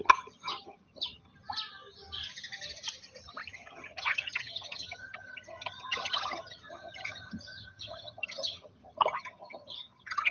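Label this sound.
fish splashing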